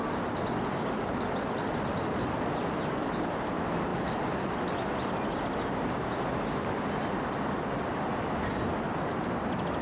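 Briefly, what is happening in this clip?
Diesel multiple unit running away into the distance, a steady low rumble of engine and wheels, with small birds chirping over it.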